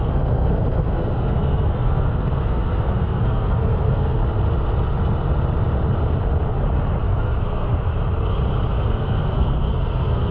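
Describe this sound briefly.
13 hp rental kart engine running continuously on track, heard onboard at close range and at a steady loudness throughout.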